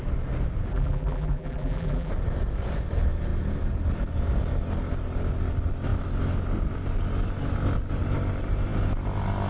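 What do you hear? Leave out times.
Suzuki sport motorcycle's engine running while riding at speed, its pitch rising and falling.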